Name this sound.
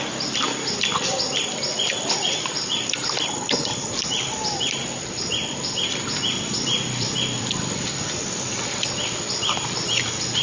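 rain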